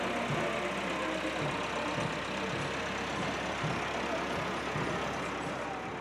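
Motor vehicle engine running steadily close by: a loud, even rushing noise over a low hum.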